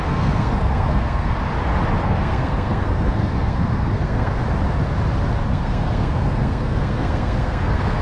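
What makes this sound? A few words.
wind noise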